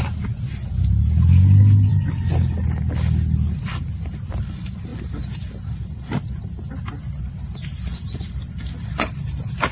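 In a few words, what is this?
hoe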